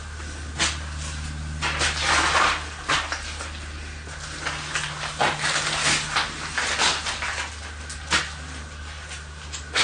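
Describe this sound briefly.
Irregular clicks and scuffs of people moving about in a small stone chamber.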